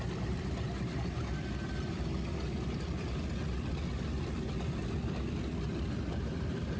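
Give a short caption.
Boeing B-17G Flying Fortress's four Wright R-1820 Cyclone nine-cylinder radial engines running at taxi power, an even, unbroken drone.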